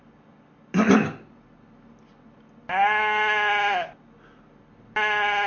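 A man imitating a bleating animal with his voice. There is a short rough burst about half a second in, then two long steady bleat-like calls, the second one shorter.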